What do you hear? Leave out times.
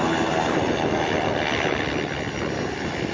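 Agricultural aircraft's engine and propeller running on the ground, with a steady high whine.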